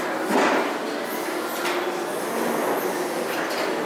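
Forklift carrying a mounted snowplow blade running with a steady mechanical drone, with a loud clank about half a second in and a lighter one near the end.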